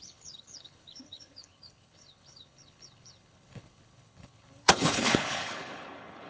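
A single shot from a Springfield 2020 Redline .308 bolt-action rifle with a 16-inch barrel and radial muzzle brake, about four and a half seconds in: a sharp crack that echoes and fades over a couple of seconds, with a fainter knock about half a second after it. Before the shot a bird chirps in a quick run of falling notes.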